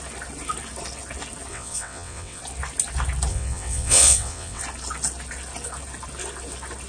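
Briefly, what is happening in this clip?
Squid simmering in sauce in a stainless steel pot, with faint bubbling and small ticks.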